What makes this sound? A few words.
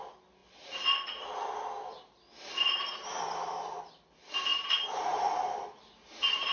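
dumbbell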